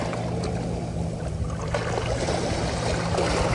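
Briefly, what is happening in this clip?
Seaside ambience: waves washing, with wind buffeting the microphone in swells, over a low steady hum.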